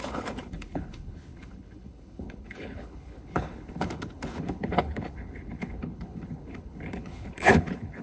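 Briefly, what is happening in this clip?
Irregular clicks, knocks and rustling of hands working a cable and plastic clips inside a motorhome's toilet-cassette compartment, with a few louder knocks on the plastic.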